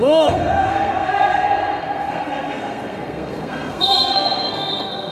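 Futsal match in a sports hall: shouting voices and ball thumps, with a long, steady, high-pitched whistle starting about three and a half seconds in.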